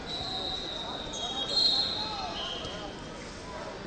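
Whistles blown in a wrestling hall: steady, high, shrill tones at a few slightly different pitches, overlapping for about two and a half seconds, loudest about two seconds in, over background chatter.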